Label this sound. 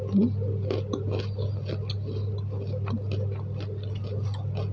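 chewing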